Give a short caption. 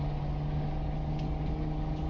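Mitsubishi Pajero's engine heard from inside the cabin as the vehicle drives off.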